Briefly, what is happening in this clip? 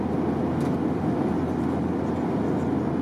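Steady cabin noise inside a Boeing 737-800 in flight: a constant rush of airflow and engine sound with no distinct events.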